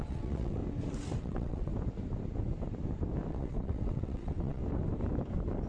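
Running noise of a moving passenger train heard from on board: a loud, steady low rumble with rattling, mixed with wind buffeting the microphone, and a brief hiss about a second in.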